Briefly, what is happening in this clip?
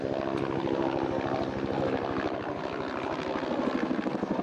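Bell AH-1 Cobra helicopter flying by, its turbine and two-bladed main rotor giving a steady hum of several tones.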